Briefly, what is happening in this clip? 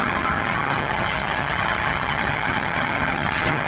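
Farm tractor engine running steadily at low speed while it tows a hay wagon loaded with a round bale.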